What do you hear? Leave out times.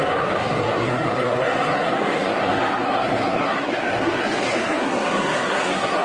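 A pack of dirt-track sport modified race cars running at speed, several V8 engines overlapping, their pitch rising and falling as cars come through the turns.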